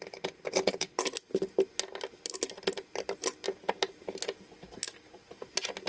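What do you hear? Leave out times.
Hand tool scraping and chipping grout and tile remnants from the edges of a travertine backsplash tile opening.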